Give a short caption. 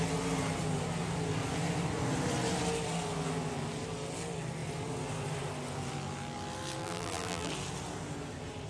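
A field of winged sprint cars racing at high revs: several V8 engines at once, their pitch rising and falling as cars pass close by and sweep through the turns.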